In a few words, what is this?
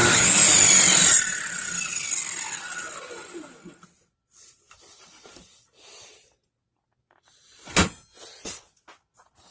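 circular saw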